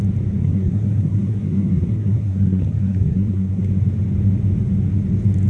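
Steady low rumble of a small electric aeroplane in flight, its propeller and the rushing air heard without change.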